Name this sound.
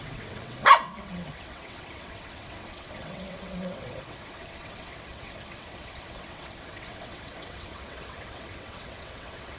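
dog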